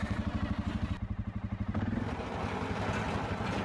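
Four-wheeler (ATV) engine running with a fast, even pulsing beat. About two seconds in the note picks up and turns smoother as the machine pulls away under throttle.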